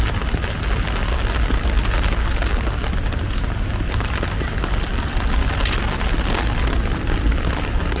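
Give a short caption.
Heavy rain falling on an umbrella: a dense, steady patter of drop impacts over a constant low rumble.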